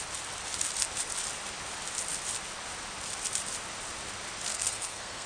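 Dry birch bark being rubbed and pulled apart between gloved hands, shredding it into finer fibres for a tinder bundle: a light, crackly rustling in irregular short scratches.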